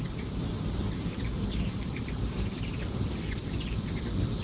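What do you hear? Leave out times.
Ruby-throated hummingbirds at a feeder giving many short, high squeaky chips and scratchy chattering calls.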